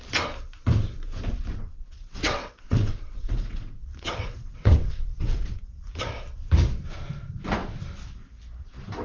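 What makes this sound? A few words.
push-ups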